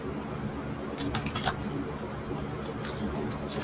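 Scissors snipping and handling noise from a wired fabric ribbon as it is cut: faint scattered clicks and rustles, a cluster about one and a half seconds in and more near the end.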